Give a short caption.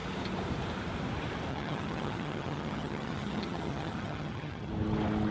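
Wind and water rushing past a sailboat under way.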